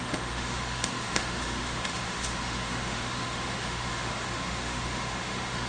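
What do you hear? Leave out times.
Steady low mechanical hum of room tone.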